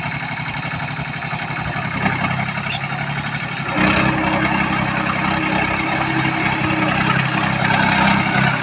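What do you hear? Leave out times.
Diesel tractor engine running steadily while the tractor drives on cage wheels through a flooded paddy field, puddling the mud.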